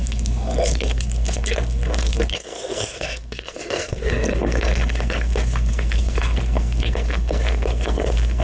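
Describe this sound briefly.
Close-miked eating sounds of a child slurping in cream-sauce spaghetti and chewing it, with a dense run of wet clicks and smacks.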